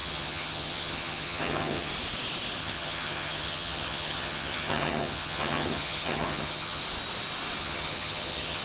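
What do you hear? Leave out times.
Jet dragster's turbine engine running on the starting line.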